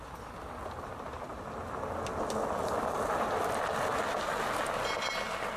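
A Subaru Crosstrek Sport drives past on a gravel road, its tyres rumbling and crunching over the loose stones, with small stones ticking and pinging. The rumble builds as the car approaches and drops off near the end.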